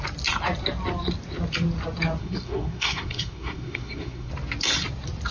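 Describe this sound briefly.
Chewing and biting into buttered corn on the cob: faint wet chewing with scattered sharp crunches.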